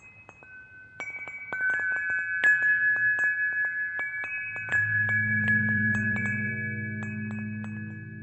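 Wind chimes tinkling: many quick light strikes, each leaving a ringing tone. About five seconds in, a low steady drone comes in beneath them.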